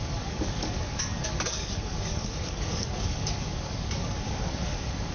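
Steady background din of a busy roadside food stall: low traffic rumble with a faint sizzle, and a few short clicks about one and a half seconds in.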